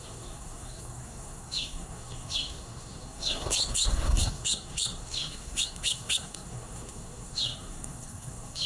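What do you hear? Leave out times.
Small songbirds at a seed feeder, house finches and house sparrows, chirping repeatedly in short high notes.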